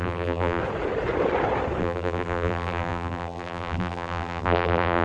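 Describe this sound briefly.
Jet noise of a Dassault Rafale fighter's twin M88 turbofans during its flying display.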